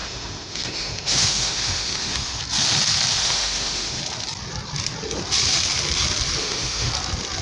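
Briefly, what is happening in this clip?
Water flicked by hand onto catfish drying on a wire tray over a charcoal fire, hissing and sizzling as the drops hit the hot fish and tray.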